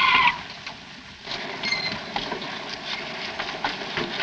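Car tyres squealing as a car pulls up to a stop, cutting off about half a second in. After that there is only a low background with a few faint clicks.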